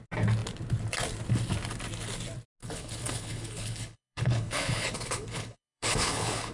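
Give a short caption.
Sealed trading card box being opened by hand: its shrink-wrap and seal tearing and crinkling, with sharp crackles and rustles of plastic and cardboard broken by brief pauses.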